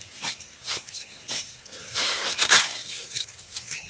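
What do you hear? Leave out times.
Kangal shepherd dog working its muzzle in crusted snow at close range.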